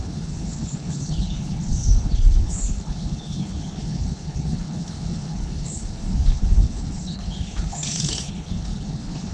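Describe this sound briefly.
Wild birds chirping and singing over a steady low rumble of outdoor background noise.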